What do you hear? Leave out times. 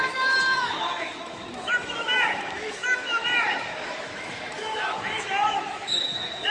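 Wrestling shoes squeaking on the mat during a wrestling bout: many short squeaks, on and off throughout. Shouting voices and the din of a large hall lie under them.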